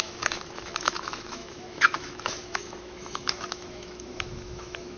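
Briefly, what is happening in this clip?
Hands handling a Kinder Joy egg's plastic toy capsule and its small plastic toy pieces: scattered clicks, taps and crinkles over a faint steady hum.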